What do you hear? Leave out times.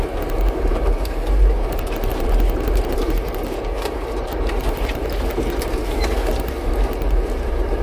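A 4x4 crawling slowly over a rocky trail: a steady low rumble of engine and drivetrain, with scattered ticks and knocks from the rocks.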